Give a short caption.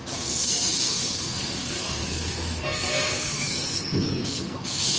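Compressed-air gravity-feed paint spray gun hissing as it sprays paint onto a car body. The hiss stops for a moment several times as the trigger is released between passes.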